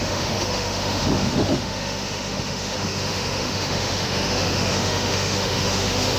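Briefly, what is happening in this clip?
Wheat thresher running steadily as wheat sheaves are fed into it, a continuous mechanical drone from its engine drive and threshing drum.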